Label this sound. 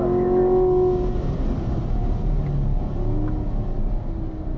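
car engine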